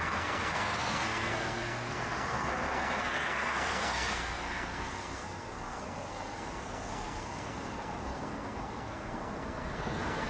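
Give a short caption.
Highway traffic passing one vehicle after another, each pass swelling and fading.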